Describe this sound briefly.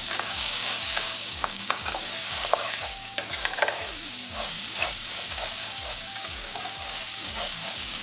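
Long-grain rice, chopped onion and garlic sizzling in hot oil in a pan, stirred and scraped with a wooden spoon. Irregular clicks and scrapes sound over a steady sizzle.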